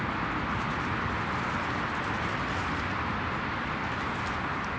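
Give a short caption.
Steady rushing outdoor background noise.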